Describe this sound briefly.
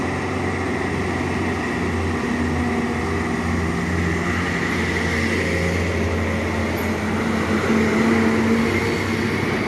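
Diesel fuel tanker truck's engine running as it passes close, its note rising and falling, with other trucks and cars in the traffic.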